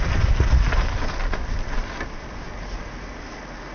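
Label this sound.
wind noise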